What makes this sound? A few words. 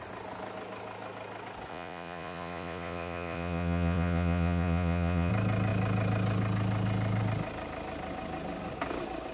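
car engine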